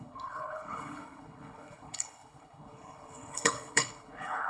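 Close-up eating sounds: wet chewing and slurping of stir-fried noodles, with a metal spoon clinking against the plate four times, the two loudest clinks close together about three and a half seconds in.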